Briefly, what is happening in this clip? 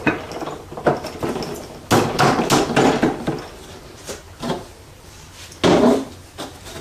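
Metal transmission parts clinking and knocking as the transmission case is worked down over the gear sets and shift forks. The knocks are irregular.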